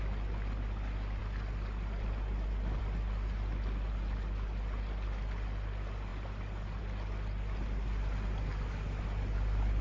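Small canal tour boat underway: its motor hums steadily under the churning wash of the wake, with wind on the microphone. The sound grows louder near the end as the boat passes under a stone bridge.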